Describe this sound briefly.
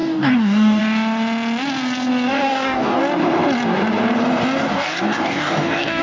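Two drift cars, a Nissan 350Z and a Nissan 240SX, in a tandem run.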